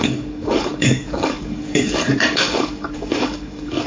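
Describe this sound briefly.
Close-miked eating: chewing and mouth sounds, with frequent clicks and scrapes of a metal spoon and fork against glass plates of rice and salad.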